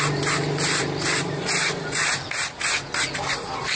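Hands sweeping and rubbing loose sand back and forth across a concrete floor, in rhythmic scratchy strokes about three a second. A steady low hum runs underneath and fades about halfway through.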